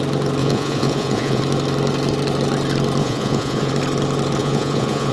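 Portable fire pump's engine idling steadily as a constant low drone, running without load before the fire-attack run begins.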